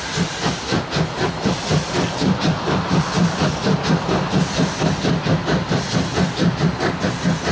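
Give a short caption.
Steam locomotives of a double-headed train, led by a DR class 44 three-cylinder 2-10-0, pulling away hard.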